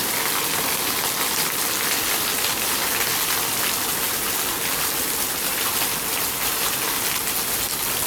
rain running down house wall like a waterfall.
recorded june 22nd, 2008, around 10 p. m.
project: "hasenbrot - a private sound diary"